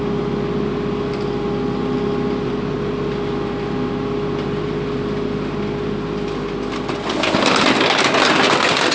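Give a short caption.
Spiked compression roller of a Bergmann RPM 7700 roll-packer crushing loose bagged garbage in an open container: dense crackling and snapping of plastic and waste under the roller.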